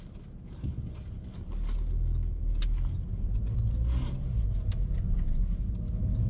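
Road and engine rumble inside a moving car's cabin, growing louder about one and a half seconds in. A brief rising squeak near the start and a few light clicks sound over it.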